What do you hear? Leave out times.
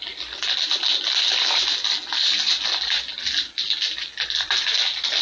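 Foil wrapper of a 2018-19 SP Game Used hockey card pack being torn open and crinkled by hand.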